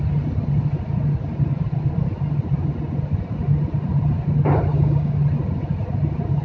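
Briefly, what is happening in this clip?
Steady low drone of a ship's machinery heard inside the galley. Occasional rustles and clatter of kitchen work come over it.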